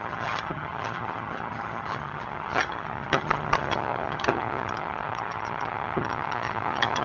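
Scattered light clinks and knocks of a galvanized folding grapnel anchor and its rope being pulled from a nylon bag and handled, over a steady background hiss.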